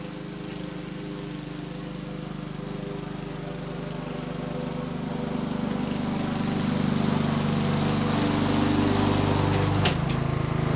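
Walk-behind gas lawn mower engine running steadily while mowing, growing louder as it comes close. A sharp click near the end, with the engine note dipping slightly.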